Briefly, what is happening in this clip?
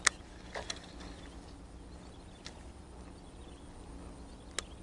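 Sharp clicks and taps from a baitcasting reel and rod being handled.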